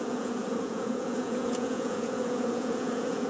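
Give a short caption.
Honeybees from a freshly shaken-out package buzzing in a steady, even drone.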